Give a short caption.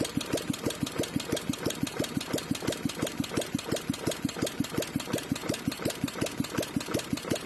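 Restored Bernard W 810 single-cylinder engine running with a steady beat of exhaust pulses, while its carburettor is adjusted with a screwdriver.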